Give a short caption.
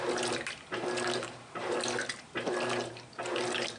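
Electrolux Silent Control LAC12 top-load washing machine's four-blade agitator churning a load of towels and bedding at high water level in normal (non-turbo) agitation.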